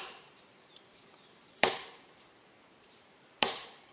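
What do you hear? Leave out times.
Hammer striking a row of metal wedges driven into a boulder to split the stone.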